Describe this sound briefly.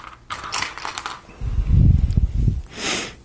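Loose plastic Lego pieces clicking and clattering as they are set down on a tabletop, several sharp clicks in quick succession.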